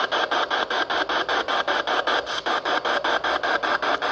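PSB7 spirit box sweeping through radio stations: radio static chopped into rapid, even pulses, about seven a second.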